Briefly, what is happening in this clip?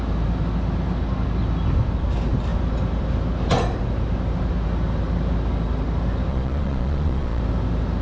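Heavy rotator tow truck's diesel engine running steadily at working speed while its boom holds a loaded shipping container in the air.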